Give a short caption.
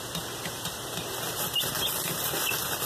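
Young chicks pecking at a feeder and scratching and shuffling in wood shavings.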